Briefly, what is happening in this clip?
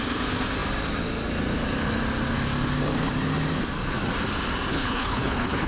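Motorcycle engine running as the bike rides slowly along a gravel road, under a steady rush of wind noise.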